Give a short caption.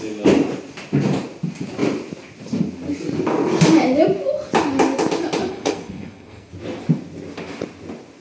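Indistinct voices talking in a small room; the words cannot be made out.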